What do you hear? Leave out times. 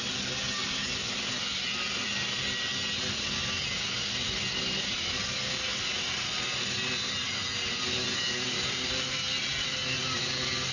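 Angle grinder with a cutting disc slicing through the steel shell of an air-conditioner compressor: a loud, steady, hissing cut with the motor's whine held under load.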